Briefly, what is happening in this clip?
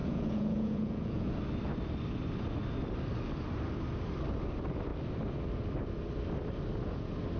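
Motorbike being ridden at a steady road speed: a continuous engine and road rumble with wind buffeting the microphone, with no breaks or sudden sounds.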